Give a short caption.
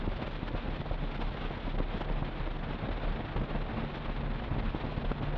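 Steady in-cabin driving noise from a 2000 Toyota 4Runner cruising: an even hiss of road and wind noise over the faint low drone of its engine through a Flowmaster Super 40 exhaust.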